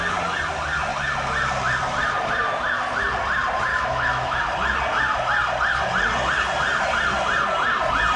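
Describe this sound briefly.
Sirens of several ambulances in a slow convoy sound over one another, a fast yelp overlapping slower falling wails, with vehicle engines running underneath. The sirens grow gradually louder.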